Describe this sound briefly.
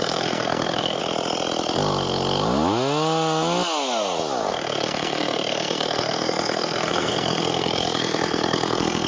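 Two-stroke chainsaw idling quietly.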